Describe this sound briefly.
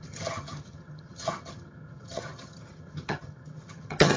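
Kitchen knife chopping romaine lettuce on a wooden cutting board.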